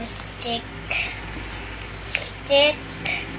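A young girl humming a steady held note near the start, followed by short hummed or voiced sounds about a half and two and a half seconds in, with faint handling noises from small stickers between them.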